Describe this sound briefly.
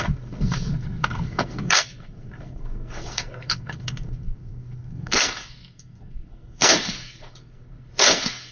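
Shots from a .308 SCAR-type rifle fitted with a .30-cal suppressor prototype. A few light clicks and a sharp clack come first as the rifle is readied.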